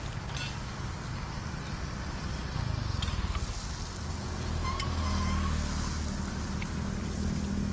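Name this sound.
motor vehicle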